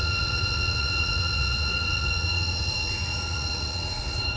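Crossflow membrane filtration unit's pump running steadily during filtration, a low hum with a constant high whine above it.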